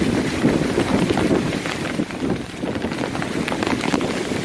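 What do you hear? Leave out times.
Heavy tropical rain pouring in a thunderstorm.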